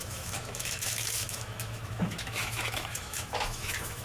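A pack of trading cards being opened and the cards handled: scattered crinkles and small clicks, over a low steady hum.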